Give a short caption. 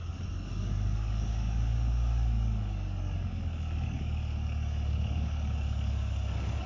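A vehicle's engine running with a low rumble.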